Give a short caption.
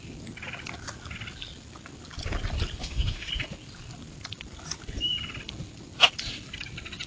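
A flock of common grackles at a feeder: many short chucks, clicks and squeaky calls overlapping.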